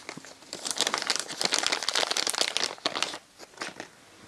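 Plastic crinkling and clicking while a CD player's laser pickup mechanism is handled: a dense crackle of fine clicks for about three seconds, then a few separate clicks.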